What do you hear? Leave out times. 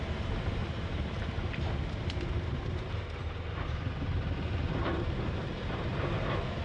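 Tracked excavator's diesel engine running steadily while it works a pile of brush and felled trees, with scattered cracks and snaps of branches and wood.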